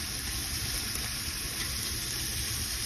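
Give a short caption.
Artichokes, onion and herbs sizzling steadily in a metal pan.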